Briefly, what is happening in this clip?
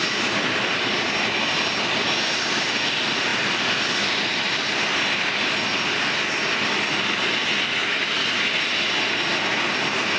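Boeing 737-300's CFM56-3 turbofan engines running steadily at ground idle: a loud, even hiss with a faint high whine held at one pitch.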